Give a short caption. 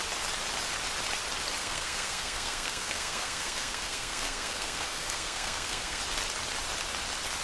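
Steady rain falling on leaves: an even, continuous patter with no let-up, individual drops ticking out now and then.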